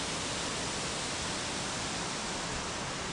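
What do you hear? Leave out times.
Steady, loud rushing of fast-flowing river water, an even noise with no let-up.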